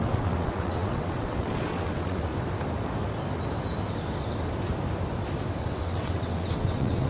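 Forest ambience: a steady soft hiss, with high, short bird chirps in the second half.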